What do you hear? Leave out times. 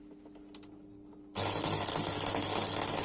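Stick (shielded metal arc) welding. First a few light clicks and knocks as the coated electrode is handled in its holder, over a steady low hum.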